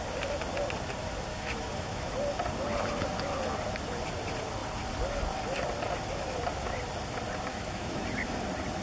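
Wolf pups whining and squeaking: a string of short, arching whines over a steady hiss, with a few faint clicks.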